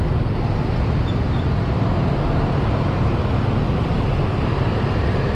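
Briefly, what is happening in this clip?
Steady city traffic noise of motorbikes and cars, heard from a moving motorbike in the traffic stream, with a heavy low rumble throughout.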